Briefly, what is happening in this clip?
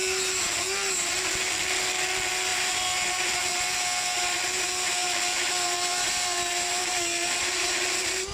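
Dremel 4000 rotary tool with a cut-off disc cutting through a metal lever blank: a steady high whine whose pitch sags and recovers as the disc is pressed into the cut, with a few brief breaks.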